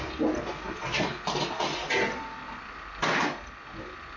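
Handling noises of a folder being moved about on a desk: scattered rustles and light knocks, with one sharp knock a little after three seconds in.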